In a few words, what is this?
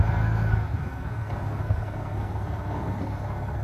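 truck engine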